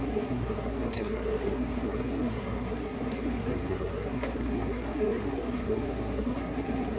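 A steady machine hum with a constant droning tone, and a few faint clicks from hand work on the engine.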